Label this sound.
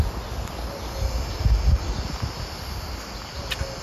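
insects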